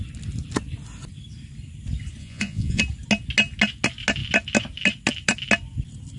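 Cleaver chopping red chillies on a wooden chopping block: a quick run of about a dozen sharp chops, about four a second, each with a slight metallic ring, starting about two and a half seconds in.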